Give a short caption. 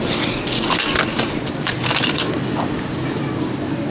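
Scattered scuffs and sharp clicks of shoes on a hard dirt yard as a boy hops, bends and kicks, over a faint steady background.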